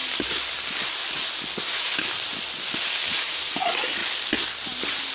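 Curry paste with shallots and dried chili sizzling in oil in a wok, stirred by a metal spatula that scrapes and clicks against the pan at irregular intervals.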